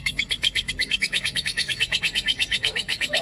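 Lovebird giving its long 'ngekek' chatter: a fast, unbroken string of sharp, high notes, about a dozen a second.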